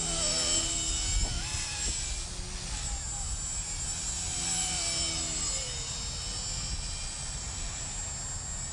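Small electric RC helicopter (Blade 130 S mechanics in a LEGO Technic frame) flying, heard as a thin high-pitched motor and rotor whine that shifts in pitch as it manoeuvres, over a low steady rumble.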